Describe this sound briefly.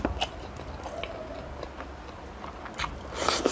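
Close-miked chewing of a mouthful of grilled meat and rice, mouth closed, with many small wet clicks and smacks. Three or four louder, longer noisy sounds stand out among them.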